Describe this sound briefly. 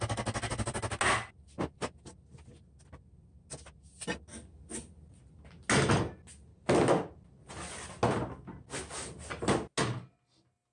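Workshop tool noise in several stretches: a run of knocks and short scraping strokes on wood.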